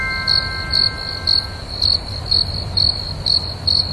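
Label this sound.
cricket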